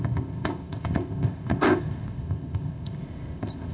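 Clicks and small knocks from hands handling a Brother PE770 embroidery machine, with one sharp knock about two seconds in, over a steady low hum.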